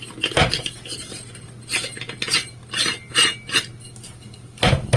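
Hands swapping the light bulb in a small Scentsy plug-in wax warmer: a sharp knock, a run of small clicks and scrapes, then two louder knocks near the end.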